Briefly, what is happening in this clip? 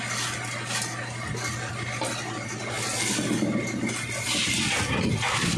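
Copper magnet-wire leads being handled and twisted together, with faint rustling and scraping over a steady low hum.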